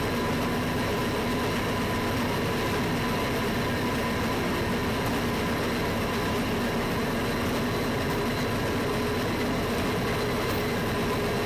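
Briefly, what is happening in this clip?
Steady engine and running noise of the fire-patrol rail vehicle SHX 4033, picked up by a camera mounted on it as it travels along the track. A loud, unbroken sound with a few steady tones held throughout.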